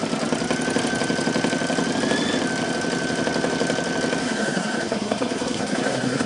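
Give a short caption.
Brother Luminaire embroidery machine running, needle stitching rapidly as the hoop moves to sew down an appliqué piece, with a motor whine that repeatedly dips and rises in pitch.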